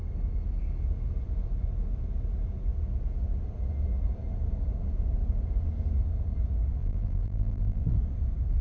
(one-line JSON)
{"title": "backyard ambiance, East Garfield Park - evening, World Listening Day", "date": "2010-07-18 21:41:00", "description": "World Listening Day, WLD, Scoop walking in the weeds next door, barking, freight train passes, wind, whistling, kids screaming, crickets", "latitude": "41.89", "longitude": "-87.71", "altitude": "184", "timezone": "America/Chicago"}